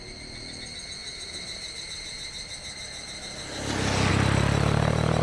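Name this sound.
motorcycle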